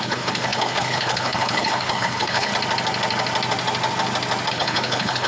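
1998 Jeep Wrangler TJ's 2.5-litre four-cylinder engine idling with a rapid, even knock, heard from under the oil pan. The owner is unsure whether it is lifter noise, piston skirt slap or engine knock, and heavy-duty oil stabilizer has not cured it.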